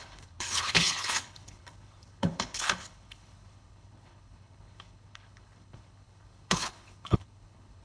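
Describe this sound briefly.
Metal serving spoon clinking and scraping against a ceramic baking dish while minced-meat sauce is spooned over lasagne sheets: scattered sharp clinks.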